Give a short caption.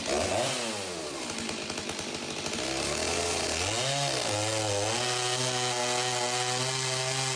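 Stihl MS 290 two-stroke chainsaw running.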